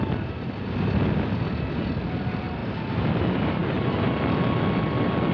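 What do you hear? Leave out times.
Old tractor's engine running steadily as the tractor drives along a road.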